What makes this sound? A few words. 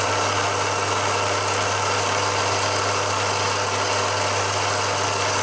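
milling machine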